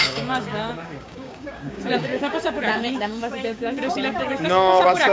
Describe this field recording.
This audio shows the different sounds that we can hear in the snack bar of the Faculty of Philosophy of the University. You can hear: - Waiter / Client talking, - Dish, Glass, and Cutlery noises, - Coin noise, - Background Voices, - Dishwasher, Gear: - Zoom h4n, - Cristina Ortiz Casillas, - Erica Arredondo Arosa, - Carlos Segura García